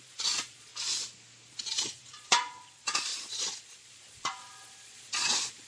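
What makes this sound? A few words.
shovel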